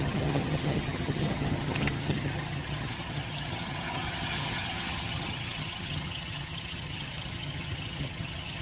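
A fishing boat's engine running steadily offshore, with surf breaking on the beach. A sharp click about two seconds in, after which the sound is somewhat quieter.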